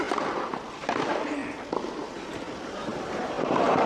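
Tennis ball struck by rackets in a serve and rally on grass: sharp pops roughly a second apart.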